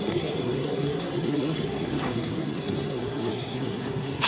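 Outdoor ambience: a steady low rumble, with a short run of high chirps about two seconds in and a sharp click near the end.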